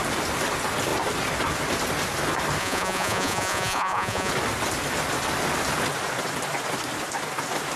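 Steady rain falling, with faint light taps of a knife cutting tortillas on a wooden board.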